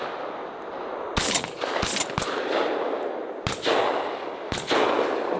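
Shotgun shots at incoming doves: about six in a ragged volley, two close pairs in the first half and two single shots later, each trailing a rolling echo.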